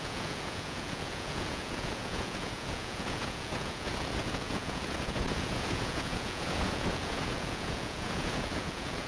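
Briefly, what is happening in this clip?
Wind buffeting the microphone: a loud, steady rushing that covers the other sounds.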